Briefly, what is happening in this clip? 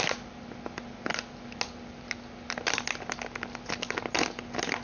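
Clear plastic bags around squishy foam toys crinkling in irregular bursts as hands pick up and handle the packaged toys.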